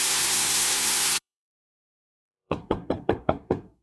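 Television static hiss that cuts off suddenly, then after a moment of silence a rapid run of about seven knocks on a door near the end.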